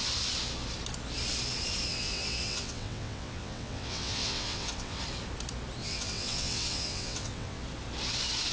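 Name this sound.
computer mouse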